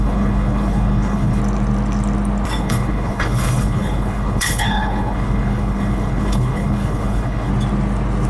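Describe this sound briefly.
Steady low hum of a rolled-ice-cream machine's freezing plate, with a few sharp metal clinks as aluminium cans and steel spatulas are handled and set down on the steel plate.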